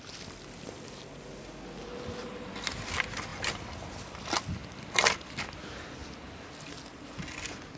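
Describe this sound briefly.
Steel shovel scooping and scraping loose garden soil while backfilling a planting hole around a young fruit tree, with a handful of short, sharp scrapes.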